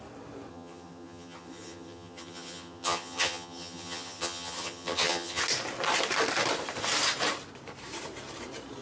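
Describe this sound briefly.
A cardboard shipping box being opened with a utility knife and its brown paper packing handled and pulled out.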